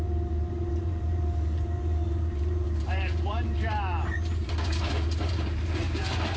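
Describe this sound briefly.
Diesel engine of an old 150–160 class Kobelco excavator running steadily under load, heard from inside the cab, with hydraulic whining that rises and falls as the boom and bucket work.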